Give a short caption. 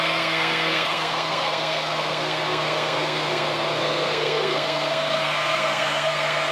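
Walita Delta Eletrônico blender motor running steadily, churning carrots, eggs and oil into carrot cake batter. The load is heavy, since carrots are hard on the blender.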